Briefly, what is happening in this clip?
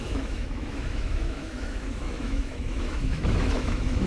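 Mountain bike running fast down dirt singletrack: wind rumbling on the camera microphone and knobby tyres rolling over dirt, with a steady buzz from the rear freehub as the bike coasts.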